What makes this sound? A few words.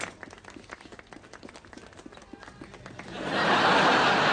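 applause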